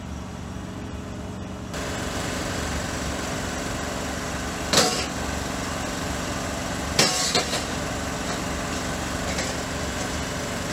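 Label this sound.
truck engine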